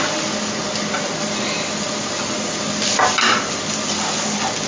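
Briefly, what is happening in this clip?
A spoon scrapes and knocks against a non-stick frying pan as a cooked capsicum stir-fry is scooped onto a plate.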